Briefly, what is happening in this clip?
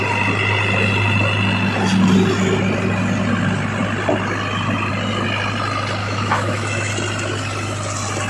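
JCB 3DX backhoe loader's diesel engine running steadily as the machine drives past.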